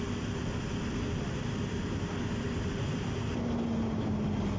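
Steady machinery noise on an airfield apron beside a parked cargo aircraft, with a faint high whine throughout. After a cut about three and a half seconds in, a low drone slowly drops a little in pitch.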